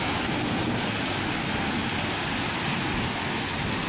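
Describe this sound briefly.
Heavy rain pouring steadily onto pavement.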